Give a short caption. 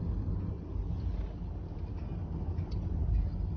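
Car driving along a road: a steady low rumble of tyre and engine noise, heard from inside the car.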